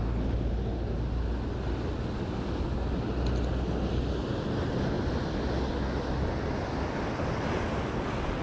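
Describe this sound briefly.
Sea surf breaking and washing up a beach in a steady wash of noise, with wind buffeting the microphone as a low rumble.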